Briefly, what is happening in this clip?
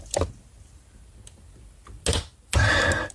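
Pliers clicking and snapping against the Skoda Superb II's bonnet-release cable end and its plastic fitting as it is tugged.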